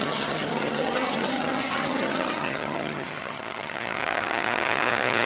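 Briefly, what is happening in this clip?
Dassault Rafale fighter jet's twin Snecma M88 turbofan engines, running loud and steady through a display pass.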